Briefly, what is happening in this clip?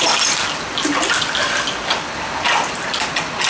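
Shetland sheepdog swimming in a large round tub of water.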